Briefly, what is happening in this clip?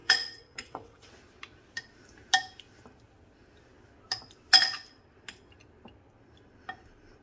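Scattered clinks and taps of a spoon and utensils against a glass mixing bowl and steel lid, each one separate.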